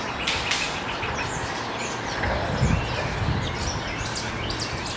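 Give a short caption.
Birds chirping and tweeting over a low steady rumble.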